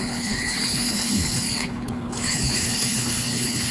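Team Associated SC28 RC truck's small electric motor and drivetrain whining as the throttle is applied with the truck held off the ground, wheels spinning free. The pitch rises and falls with the throttle; the motor cuts out briefly about halfway, then spins up again.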